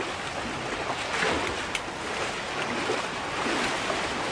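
River water splashing and churning as men and horses wade through it, over a steady rush of flowing water. There is a sharp click about one and a half seconds in.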